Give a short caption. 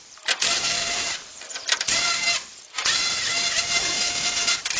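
Corded jigsaw cutting a circular hole in a translucent plastic roof sheet overhead.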